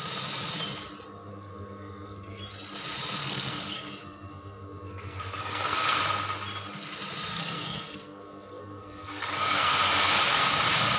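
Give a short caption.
Sewing machine stitching a 1 cm drawstring channel in fabric, running in spurts that stop and start many times as the cloth is turned under the needle.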